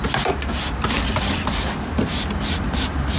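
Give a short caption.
Hand brush with stiff bristles sweeping loose potting soil and perlite across a wooden tabletop in many quick scratchy strokes, with a few sharper clicks along the way.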